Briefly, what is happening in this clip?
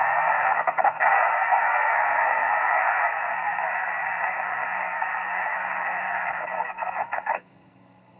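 Loud hissing noise from a 2-metre FM transceiver's speaker, received on the jammed 145.700 MHz repeater channel.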